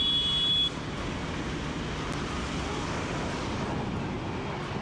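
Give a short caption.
Motorcycle on the move, heard through an on-board camera: a steady rush of wind and engine rumble that cuts in after a brief silent gap.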